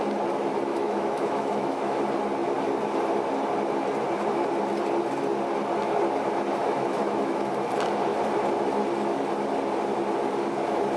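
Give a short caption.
Cabin noise of a Saab 340B's twin General Electric CT7 turboprops taxiing after landing: a steady hum carrying several steady propeller tones.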